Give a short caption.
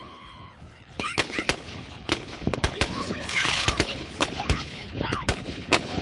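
Aerial fireworks going off: a rapid, irregular series of sharp bangs.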